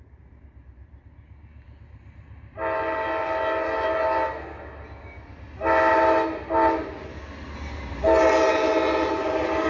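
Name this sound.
train horn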